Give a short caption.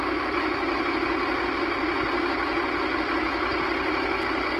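Bering cab-over dump truck's diesel engine idling steadily, heard thin, without its deep rumble.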